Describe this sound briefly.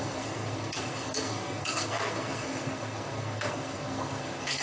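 A metal spoon stirring raw mutton pieces into thick masala in an aluminium pressure cooker: soft scraping and about ten sharp clinks against the pot, over a steady low hum.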